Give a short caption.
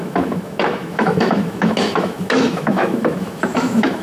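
Footsteps of people walking.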